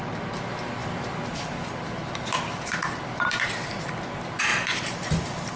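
A few light clicks and knocks from a plastic measuring cup and utensils against a ceramic mixing bowl. They start after a couple of quiet seconds and come singly or in quick pairs.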